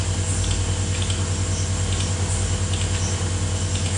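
A few faint computer mouse clicks as beams are selected one by one with Control held, over a steady low hum.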